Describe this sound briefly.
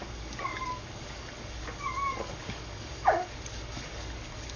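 Young standard poodle puppies giving short, high squeaks and whimpers, about a dozen in all.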